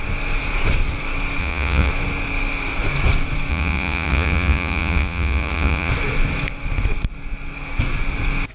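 Motorboat running under way on open ocean: a steady engine drone and whine with wind buffeting the microphone and a few sharp knocks. It drops off suddenly near the end.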